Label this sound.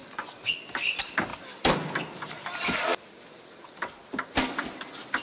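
table tennis ball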